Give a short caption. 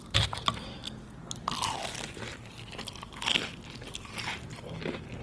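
Close-miked biting and chewing of a samosa: its fried pastry shell crunches in many short, irregular crackles.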